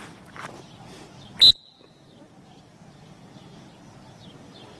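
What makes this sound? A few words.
whistle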